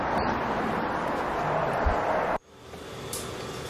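Steady outdoor street and traffic noise, with a short low thump about two seconds in. About two and a half seconds in it cuts off suddenly, giving way to a much quieter indoor room tone.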